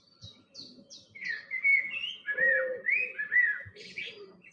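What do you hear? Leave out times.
Common blackbird singing: a run of thin, high chirps.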